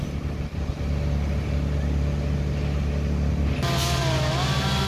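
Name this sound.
chainsaw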